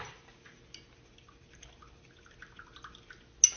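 A soft brush stroke on paper at the start, faint small taps through the middle, then near the end a quick run of sharp, ringing clinks from a paintbrush knocking against the hard watercolour palette as the painter changes brushes and the palette is moved.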